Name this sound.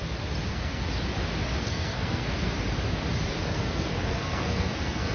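ambient noise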